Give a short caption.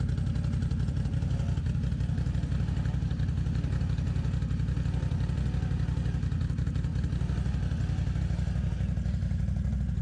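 ATV engines idling.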